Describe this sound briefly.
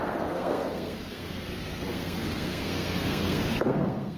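Dense rumbling noise.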